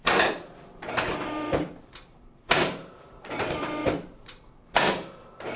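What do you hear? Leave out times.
A series of about nine sharp clunks, each with a short rattle, from a chiropractic adjusting table under a patient lying face down as the chiropractor presses on his lower back and pelvis.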